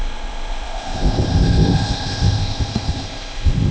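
Walkera Rodeo 110 FPV racing quadcopter's brushless motors and tri-blade propellers whining in flight: a steady high tone that dips slightly near the end. Wind rumbles on the microphone underneath.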